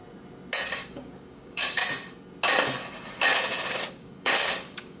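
Small objects (paper clips, bottle caps and pennies) dropped one at a time into an empty metal coffee can, each landing with a metallic clatter and ring. There are about five drops, roughly a second apart, and a couple of them rattle on longer.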